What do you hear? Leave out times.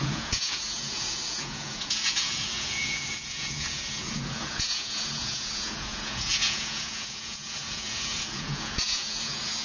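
A 4000 W fiber laser cutting 10 mm metal plate: a steady, loud hiss of assist gas blowing through the cut, with a strong high edge, dipping briefly several times, over a faint steady low hum.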